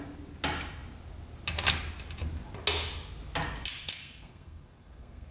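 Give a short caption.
Metal hand tools knocking and clanking on an engine as the cylinder head bolts are turned a quarter turn at a time. There are about fifteen sharp metallic knocks at irregular intervals, each with a short ringing tail.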